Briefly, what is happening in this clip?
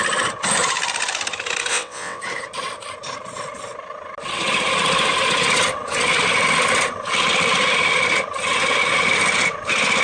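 A turning gouge cutting into a spinning wood vase blank on a wood lathe.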